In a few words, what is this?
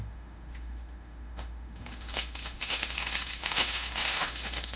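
card pack wrapper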